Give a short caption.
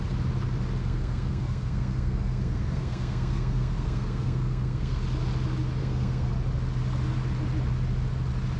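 A ship's engine droning steadily at a low, even pitch.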